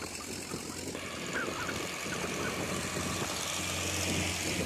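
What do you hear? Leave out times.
Antique farm tractor engines running.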